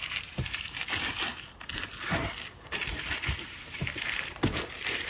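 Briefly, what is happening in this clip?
Sand being worked by hand: a gritty, rustling scrape of sand sliding and being spread.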